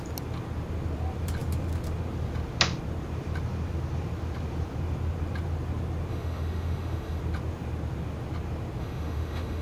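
Steady low rumble of background ambience, with a few light clicks from a computer keyboard and mouse and one sharper keystroke about two and a half seconds in.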